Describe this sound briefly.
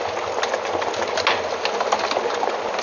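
Wood logs burning in an open fireplace: a steady crackle of small snaps.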